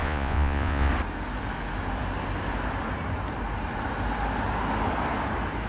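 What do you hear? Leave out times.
Road traffic: cars driving past on a two-lane road, a steady noise of tyres and engines.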